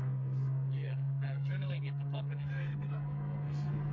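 5.7-litre HEMI V8 of a 2014 Dodge Challenger R/T droning inside the cabin, holding a steady engine speed.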